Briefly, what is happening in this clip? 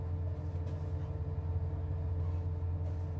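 Fishing boat's engine running steadily, a low, even drone with a steady hum above it, and a few faint knocks from deck work.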